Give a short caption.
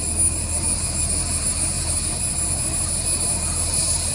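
Boeing 787-8 Dreamliner's GEnx jet engines running at taxi power as the airliner rolls along the runway: a steady low rumble with a high whine, broken by a couple of sharp clicks.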